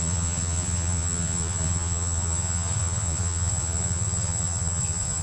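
Steady high-pitched insect drone, unbroken throughout, over a low steady rumble.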